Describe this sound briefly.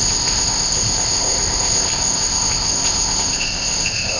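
Insects droning steadily as a continuous high buzz in two pitches, with a few faint short calls now and then.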